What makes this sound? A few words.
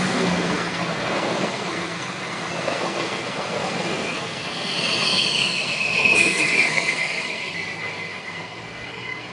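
steam train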